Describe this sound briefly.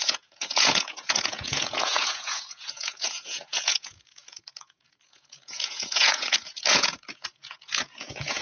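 Baseball trading card pack wrappers being torn open and crinkled by hand, in a run of sharp crackles with two brief pauses.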